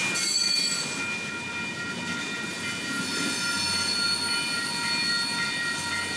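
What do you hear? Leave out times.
Freight train of covered hopper cars rolling steadily past: a continuous rumble and clatter of steel wheels on rail, with thin, steady high-pitched ringing tones over it.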